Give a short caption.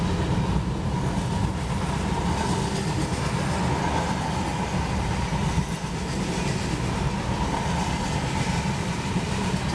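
Freight cars of a long mixed freight train rolling past close by: a loud, steady rumble and clatter of steel wheels on the rails.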